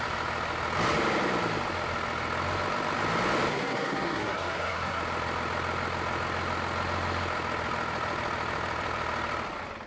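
6.0 Powerstroke V8 turbodiesel idling, revved up and back down twice: briefly about half a second in, then again about two and a half seconds in. It settles back to a steady idle.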